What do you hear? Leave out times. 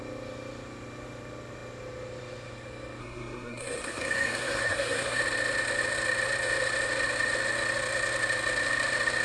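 Bench grinder running with a steady hum.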